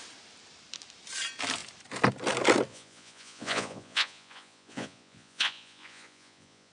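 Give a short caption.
Soil being tamped around a cedar fence-style post with a sledgehammer.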